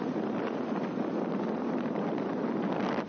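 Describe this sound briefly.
Wind rushing and buffeting on the microphone of a car moving at speed.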